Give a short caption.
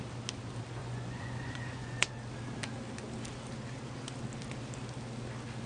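Cardboard box burning in a metal fire pit: a steady hiss of the flames with scattered sharp crackling pops.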